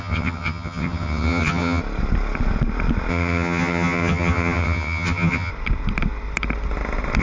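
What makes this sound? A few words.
motorbike engine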